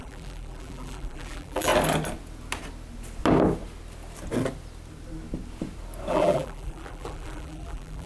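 Barber's tools and dishes being handled and set down on a wooden counter: a few separate knocks and clinks spread over several seconds, the loudest about three seconds in.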